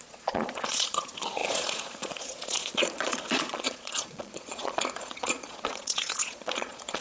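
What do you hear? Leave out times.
Close-miked mouth sounds of Krispy Kreme doughnuts being bitten and chewed: a steady run of wet clicks and smacks, with a few sharper bites.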